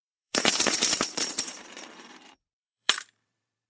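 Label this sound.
clinking sound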